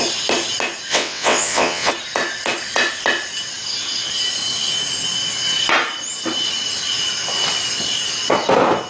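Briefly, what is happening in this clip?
Handling sounds on a glass desktop.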